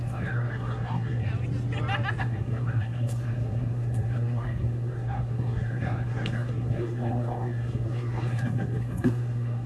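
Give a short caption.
Background chatter of spectators' voices over a steady low hum, with scattered sharp knocks from rattan weapons striking shields and armour in heavy armoured combat.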